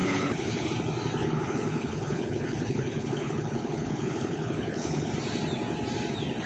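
A speedboat's outboard engine running steadily under a rush of wind and water noise; a higher, steady engine note cuts off abruptly about half a second in.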